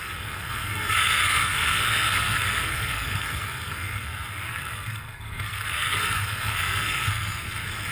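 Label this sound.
wind noise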